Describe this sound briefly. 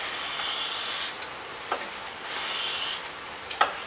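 A steel blade being honed by hand on a wet 4000-grit sharpening stone.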